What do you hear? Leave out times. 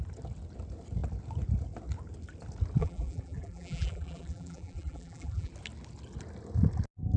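Handling noise of a wire-framed net crab trap: scattered knocks and rattles as it is lifted and turned, over low wind buffeting on the microphone.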